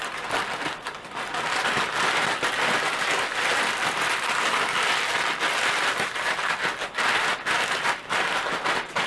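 Thin plastic shower cap crinkling and rustling as it is pulled over the head and fitted around the hair, with a few sharper crackles.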